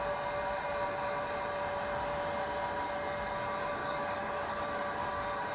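Electric heat gun running steadily, its fan giving a steady whine over a rushing hiss of air, as it shrinks heat-shrink tubing over a soldered wire splice.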